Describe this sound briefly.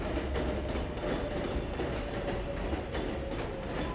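NYC Subway 7 train of R188 cars arriving at an elevated station.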